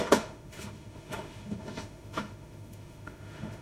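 Small scissors and cardstock handled on a desk: one sharp click about a third of a second in, then a few faint scattered taps and snips as cutting begins.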